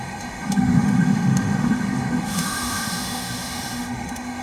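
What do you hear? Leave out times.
Scuba diver breathing through a regulator underwater.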